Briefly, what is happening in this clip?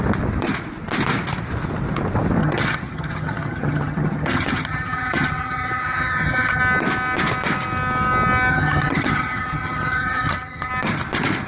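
Aerial fireworks display: a rapid, irregular series of shell bursts and bangs, with wind buffeting the phone's microphone.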